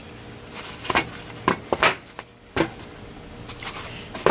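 A whole snapper being turned in flour on a plate: several short sharp taps and knocks against the plate, the loudest about two seconds in, over a faint steady hum.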